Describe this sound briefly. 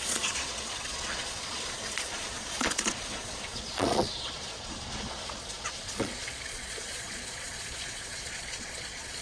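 Knife butchering a raw leg of lamb on a wooden cutting board.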